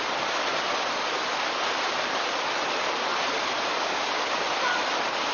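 Steady rushing of water after heavy rain, an even unbroken roar with no separate splashes or drops.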